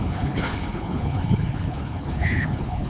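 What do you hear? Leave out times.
Passenger train coaches rolling away along the track: a low rumble with occasional clacks of wheels over rail joints, fading as the train recedes.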